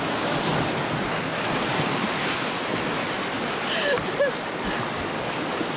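Whitewater of a river rapid rushing around an inflatable raft, a steady rush of water, with wind buffeting the microphone.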